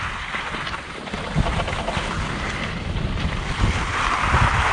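Wind buffeting the microphone of a skier's action camera, with skis hissing and scraping over packed snow; the scrape swells about four seconds in as the skier leans into a turn.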